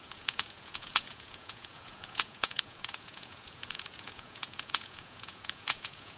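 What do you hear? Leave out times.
Wood campfire crackling.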